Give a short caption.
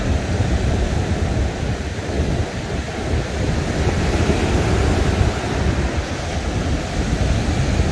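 Ocean surf breaking and washing up the beach in a steady rush, with wind noise on the microphone.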